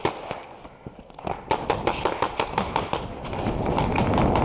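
Paintball markers firing: a few shots, a short pause, then a rapid string of shots about ten a second. From about three and a half seconds in, a rising rush of running footsteps and rustling gear.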